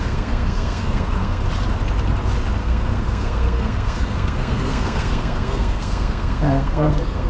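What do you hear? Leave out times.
A long escalator running: a steady low rumble of its machinery and moving steps.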